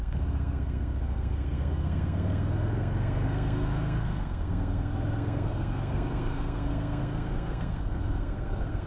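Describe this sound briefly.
Harley-Davidson V-twin motorcycle engine pulling up through the gears at moderate revs, kept below about 3,000 RPM as for break-in, heard from the rider's seat with wind rush.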